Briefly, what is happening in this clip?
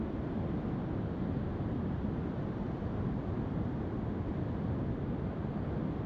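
Steady wash of ocean surf breaking on a sandy beach, with wind on the microphone.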